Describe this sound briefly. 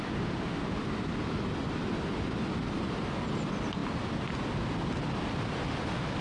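Steady rush of a fast white-water mountain river running beside the trail.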